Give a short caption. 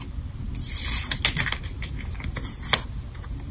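Mostly quiet, with faint handling sounds of double-sided tape and fabric ribbon being worked by hand.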